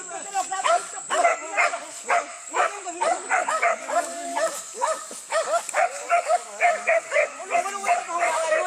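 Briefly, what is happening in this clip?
Dogs barking again and again without a break, mixed with people's calling voices.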